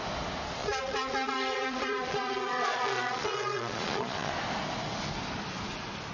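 Truck air horns sounding a chord in quick repeated blasts, first just at the start and again in a longer run from about half a second in until about three and a half seconds in. After that, the steady hiss of heavy tyres on the wet road as a truck drives past.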